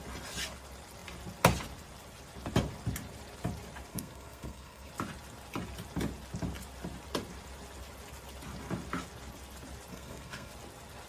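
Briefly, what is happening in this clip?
Canned hot chili beans being mashed in a bowl with a utensil: irregular soft squishes and taps of the utensil against the bowl.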